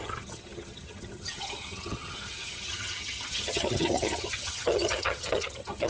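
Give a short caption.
Kitchen tap running into a stainless steel sink while dishes are rinsed under it.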